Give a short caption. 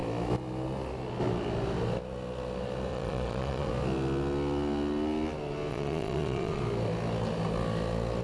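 Pitbike engine ridden hard, its revs climbing and falling over and over as it accelerates and slows, with several brief sharp breaks in the sound.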